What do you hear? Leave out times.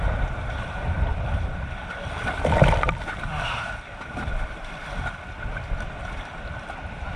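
Rushing river water around an inflatable raft on a whitewater run, with wind buffeting the microphone.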